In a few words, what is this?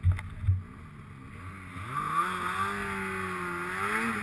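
snowmobile engine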